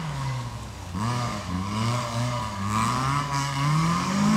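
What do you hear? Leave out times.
FSO Polonez Caro rally car's engine being driven hard through tight turns, revved up and dropped back over and over.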